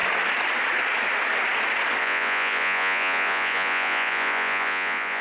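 Audience clapping steadily in applause.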